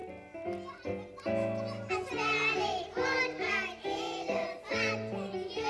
Berlin, Urbanstr., Nachbarschaftshaus - Sommerfest, kids choir
sommerfest (summerparty), kindergaren choir performing, kids of age 2-5